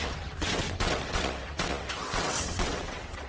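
Dense gunfire from automatic rifles and machine guns in a film battle soundtrack: many shots overlapping in rapid bursts over a steady low rumble.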